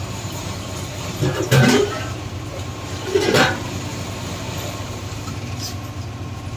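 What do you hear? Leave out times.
Thick curry gravy simmering in a kadai, its bubbles bursting in a few loud plops.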